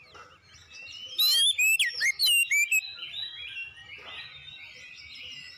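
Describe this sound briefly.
Oriental magpie-robin (kacer) singing.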